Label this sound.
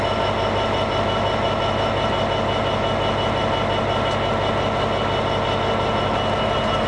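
diesel locomotive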